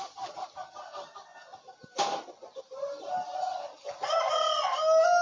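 A rooster crowing loudly about three and a half seconds in, cut off abruptly just before the end, with chickens clucking before it and a brief sharp noise about two seconds in.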